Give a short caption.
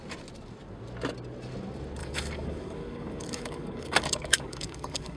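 Wind rushing over the microphone.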